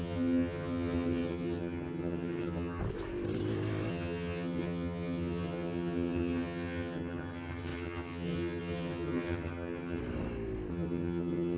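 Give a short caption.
Dirt bike engine being ridden hard.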